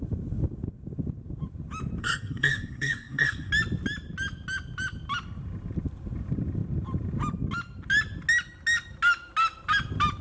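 Red-legged seriemas calling: two runs of loud, repeated yelping notes, about three or four a second, the second run louder. A low rumbling noise runs underneath.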